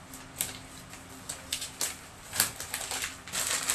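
Cardboard box and plastic packaging being handled: a string of sharp taps and clicks as the box is opened, then a denser rustle of plastic wrapping near the end as a pack is pulled out.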